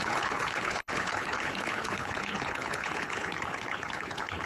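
Congregation applauding, many hands clapping at once, with a brief break about a second in and thinning out near the end.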